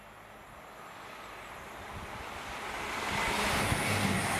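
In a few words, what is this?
train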